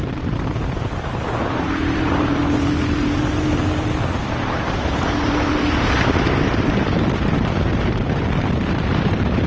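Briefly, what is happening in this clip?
Motorcycle engine running steadily while riding on a road, with heavy wind rushing over the rider-mounted microphone.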